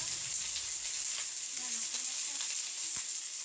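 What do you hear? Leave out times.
Chicken legs sizzling steadily as they brown in a hot nonstick pan.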